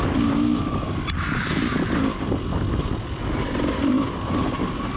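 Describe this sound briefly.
Dirt bike engine running along a trail, throttle opening and easing off.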